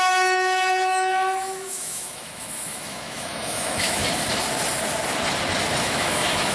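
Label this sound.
train horn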